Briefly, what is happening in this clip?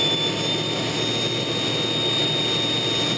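TA-4J Skyhawk's J52 turbojet and the airflow over the canopy, heard inside the cockpit in flight.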